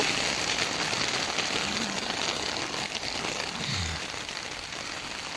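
Steady rain falling on a tent: a continuous hiss that eases slightly towards the end.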